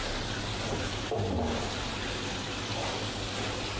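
Water pouring steadily from three wall spillway spouts into a koi pond, a continuous splashing rush. A brief low sound comes about one and a half seconds in.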